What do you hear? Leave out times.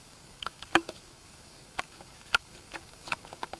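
Steady hiss with about a dozen light clicks and ticks scattered unevenly through it, typical of a handheld camera being moved about.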